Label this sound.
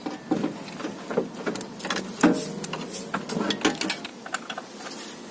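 car door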